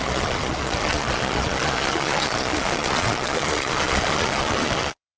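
Small waves of bay water washing and splashing over shoreline rocks, a steady churning wash with little splashes in it, cutting off suddenly about four and a half seconds in.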